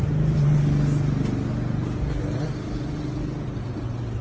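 Low, steady motor hum, louder about half a second in and fading over the last couple of seconds.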